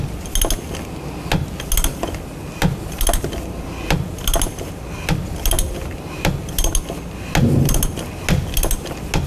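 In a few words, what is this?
ratchet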